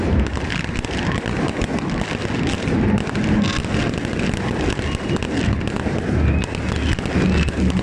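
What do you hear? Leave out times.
Audience applauding: a dense, steady clatter of many hands clapping.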